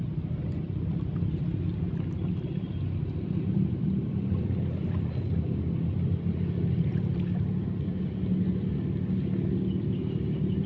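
A steady low engine drone with no change in pitch or level, typical of a motorboat's engine running.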